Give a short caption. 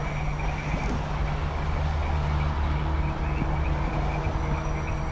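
Frogs calling in a steady chorus, over a low steady hum.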